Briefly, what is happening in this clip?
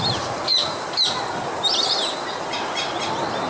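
White-faced whistling ducks calling: scattered sharp single whistles and quick three-note whistled phrases, over steady background noise.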